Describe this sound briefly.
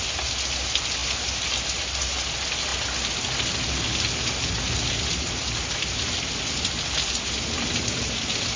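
Steady rain falling.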